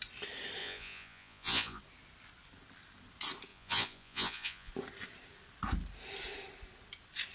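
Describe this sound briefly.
Aerosol spray can of white paint sprayed in many short hissing puffs with pauses between them, some faint and some loud.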